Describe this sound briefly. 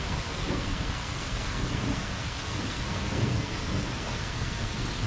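Steady rain falling.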